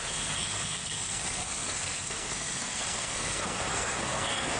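Steady noise of road traffic in heavy rain: vehicle engines running and tyres on a wet road under the hiss of rain.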